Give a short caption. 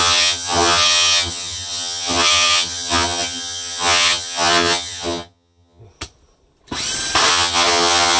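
Cordless drill driver in low gear spinning a Panasonic adjustable universal hole saw through gypsum board, a loud scraping whir.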